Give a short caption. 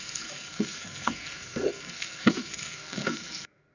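Chili and shallot spice paste sizzling in a nonstick frying pan while a wooden spatula stirs it.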